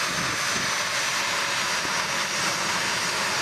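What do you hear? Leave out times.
Twin General Electric TF34 turbofan engines of an A-10 Thunderbolt II running at taxi power, a steady jet whine and rush.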